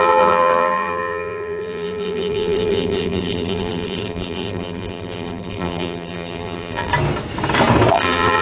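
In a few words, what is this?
church bell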